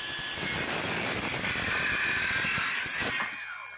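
Cordless Craftsman C3 19.2-volt 5 1/2-inch trim saw, fitted with an Admiral blade, running at full speed and cutting through an old treated board. Near the end the trigger is released and the motor and blade spin down with a falling whine.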